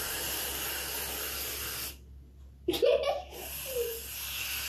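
Aerosol whipped-cream can hissing steadily as cream is sprayed into a bowl. It stops for a moment, restarts with a short loud sputter about three seconds in, and hisses steadily again.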